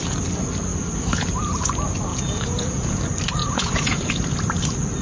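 Fish splashing and stirring in a shallow pool of muddy water, with a few sharp splashes over a steady low rumble. Short, faint animal calls come through a few times in the second half.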